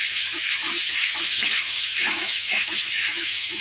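Finely chopped onion sizzling in hot mustard oil in a wok as it starts to brown, with a spatula stirring and scraping through it in short, irregular strokes.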